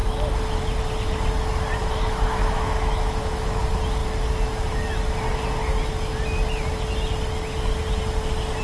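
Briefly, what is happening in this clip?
Outdoor ambience of low wind rumble with a steady hum and faint chirps.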